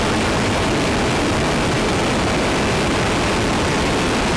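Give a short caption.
Hanger 9 Ultra Stick RC plane's motor and propeller, heard close up from on board.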